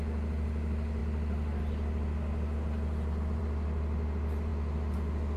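Railway diesel engine idling, a steady deep hum that does not change. A faint click comes near the end.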